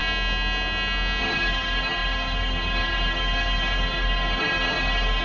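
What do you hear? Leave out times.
Pulsed TIG welding arc on a stainless steel tube, buzzing steadily at a fixed pitch from the 150 Hz pulse at about 100 amps.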